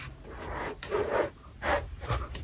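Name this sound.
handling noise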